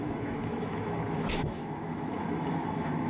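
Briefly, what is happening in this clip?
Kitchen handling noise.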